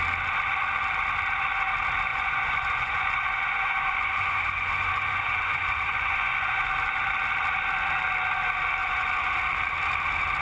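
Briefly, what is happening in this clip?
Rotax Max 125cc two-stroke kart engine running hard at racing speed, heard from on board the kart, with other karts close by. It is a loud, steady drone with no let-up.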